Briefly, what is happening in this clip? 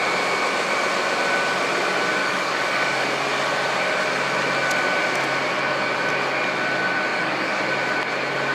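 Great Western Railway express train's underfloor diesel engines running steadily beside the platform: a constant drone with a faint high whine on top.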